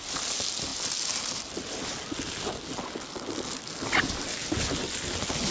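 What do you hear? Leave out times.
Reflectix foil-faced bubble insulation crinkling and rustling steadily as it is handled and spread out.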